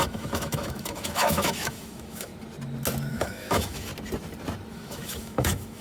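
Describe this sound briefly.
Irregular sharp clicks and knocks of hard plastic trim being pushed and worked by hand, as the release tabs on a plastic air duct in a car's inner fender well are pressed.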